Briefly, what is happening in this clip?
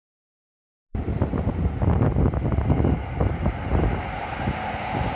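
Electric commuter train passing on the tracks: wheels clacking over the rail joints under a steady whine.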